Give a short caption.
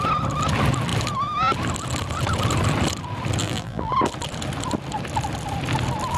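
Mountain bike riding down a rough trail: tyres rumbling over the ground and the bike knocking and rattling over bumps, with a wavering whine through much of it.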